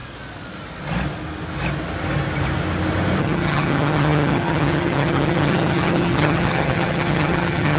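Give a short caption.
Turbocharged diesel engine of a Pro Stock pulling tractor running flat out under load, with a high, steady turbo whistle.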